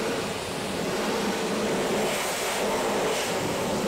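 Steam jenny pressure wand blasting hot water and steam against a bus's chassis and axle: a loud, steady rushing spray.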